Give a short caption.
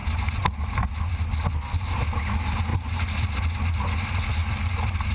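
Wind buffeting the microphone of a camera aboard a Solo sailing dinghy under way, a loud steady low rumble over the wash of water along the hull, with four brief splashing hisses spread through it.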